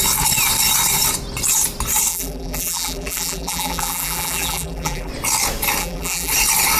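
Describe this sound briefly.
Steel palette knife scraping and spreading thick watercolour paste of pigment, gum arabic and honey across a flat slab in repeated strokes, blending and grinding the pigment finer. A continuous wet scraping with a few brief pauses between strokes.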